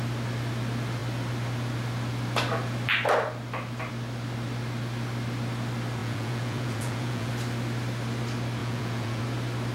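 A pool shot: the cue tip strikes the cue ball, followed within about a second by sharp clicks of billiard balls hitting each other, the loudest halfway through the run of clicks. A steady low hum runs underneath throughout.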